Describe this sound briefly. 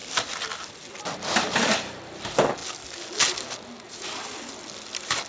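A knife sawing through the crisp breadcrumb crust of deep-fried croquette toast, giving loud crunching in repeated strokes, with a couple of short pauses between cuts.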